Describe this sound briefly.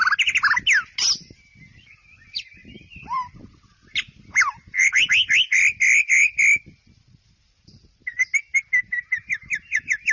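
White-rumped shama singing.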